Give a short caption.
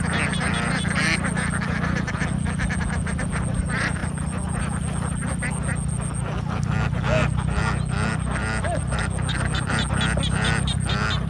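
A large flock of domestic ducks quacking continuously, many birds calling over one another, with a steady low rumble underneath.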